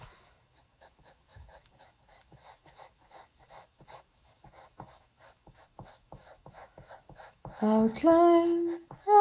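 Pink coloured pencil scratching on drawing paper in quick, faint back-and-forth shading strokes. About seven and a half seconds in, a woman starts humming a tune in held notes.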